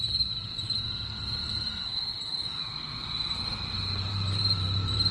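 Crickets chirping at night: a steady high drone with fainter pulsed chirps under it. A low rumble swells briefly in the second half.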